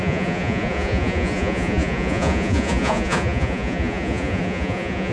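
Belanger car wash tunnel equipment running, heard through the viewing window's glass: a steady rumble of brush motors and spraying water, with a few sharp clicks near the middle.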